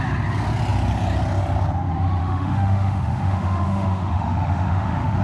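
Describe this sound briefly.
Engines of a field of stock cars racing around a short oval track, a loud, steady blended engine sound with no single car standing out.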